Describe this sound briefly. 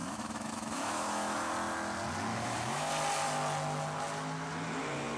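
Drag racing cars, a blue door car and a dragster, on a run down the strip at full throttle.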